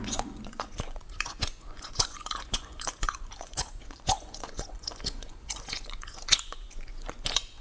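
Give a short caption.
Close-miked chewing of a sticky glutinous rice cake: a run of short wet clicks and smacks from the mouth.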